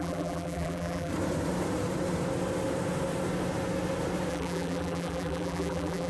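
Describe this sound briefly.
Kubota DC-105X crawler combine harvester running steadily while cutting and threshing rice: a constant diesel engine drone with a steady humming tone on top.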